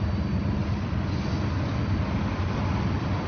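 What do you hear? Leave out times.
Steady low hum of a vehicle or rail vehicle.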